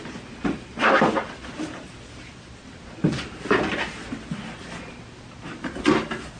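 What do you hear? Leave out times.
Cardboard gift box being handled and opened: scattered knocks and scrapes of the box and lid.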